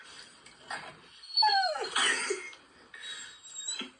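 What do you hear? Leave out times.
Audio of a cat-and-dog video playing through a phone's small speaker.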